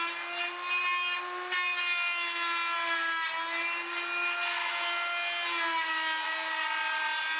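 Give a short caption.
A homemade rotary-burr grinding jig's electric motor runs with a steady high whine while a flat forged metal pattern is pressed against the spinning burr, with a rasping grinding noise.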